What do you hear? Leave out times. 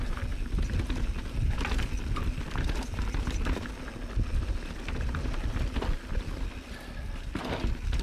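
Mountain bike descending a rocky dirt trail.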